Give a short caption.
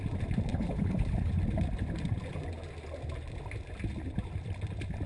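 Scuba regulator exhaust bubbles from a diver's exhaled breath, heard underwater through a GoPro's waterproof housing.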